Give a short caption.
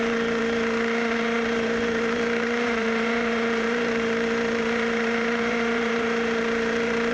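Small electric motor and gears of a Tamiya model car whining steadily at speed, heard from a camera riding on the car, over a hiss of noise.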